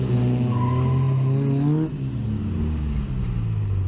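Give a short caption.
Air-cooled flat-four engine of a vintage VW Beetle pulling away.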